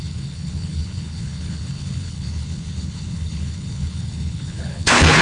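A steady low rumble, then about five seconds in a single shot from a .700 Nitro Express big-game rifle, so loud that it overloads the recording and stays at full level.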